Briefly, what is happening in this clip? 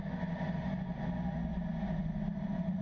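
LS3 V8 of a 1987 Chevrolet Camaro race car, heard from inside the cockpit while racing. It runs hard, its pitch rising and falling with acceleration, braking and gear changes.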